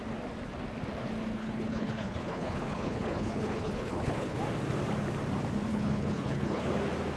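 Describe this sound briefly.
Outboard motors running on boats crossing choppy water, with waves splashing and wind noise on the microphone.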